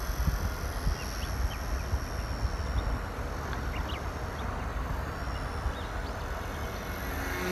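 A K110 micro RC helicopter flying inverted circles, its electric motor and rotors a faint whine while it is far off. Near the end it passes close and its buzzing rotor hum swells briefly, then fades.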